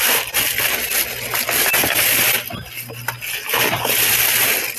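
Rustling, crinkling handling noise with a few sharp clicks, as hardware and cables are moved about by hand.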